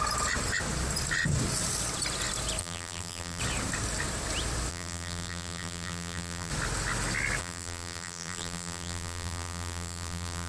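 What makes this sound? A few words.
duck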